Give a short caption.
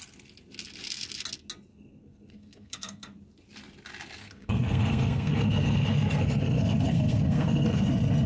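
Popcorn kernels rattling as they are poured into an aluminium drink can.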